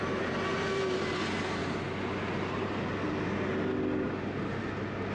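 A car running, with a steady engine hum and road noise.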